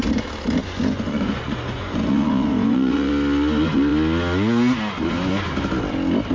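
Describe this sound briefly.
Husqvarna TE 300 two-stroke enduro motorcycle engine revving hard and dropping back over and over.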